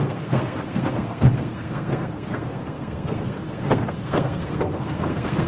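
Jon boat under way on choppy lake water: a steady low motor hum under wind buffeting the microphone, with a few sharp knocks and gusts.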